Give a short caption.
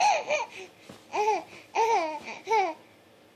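A baby laughing in a run of short, high-pitched 'ah' sounds that rise and fall in pitch.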